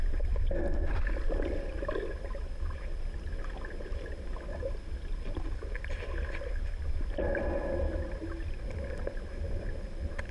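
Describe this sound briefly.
Water heard through a GoPro's housing underwater.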